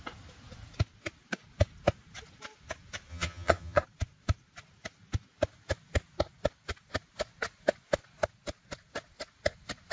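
Wooden pestle pounding chilies in a wooden mortar: sharp wooden knocks in a steady rhythm of about three a second, starting about a second in.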